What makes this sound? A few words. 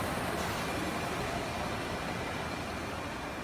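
CNC machine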